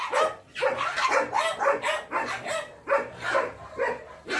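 Dogs barking over and over, about three short barks a second, overlapping as if from several dogs.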